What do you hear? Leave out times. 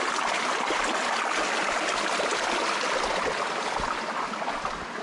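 Small stream running with a steady babble of water.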